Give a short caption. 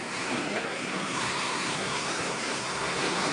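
Radio-controlled 2wd short course trucks racing on a dirt track: a steady wash of motor and tyre noise.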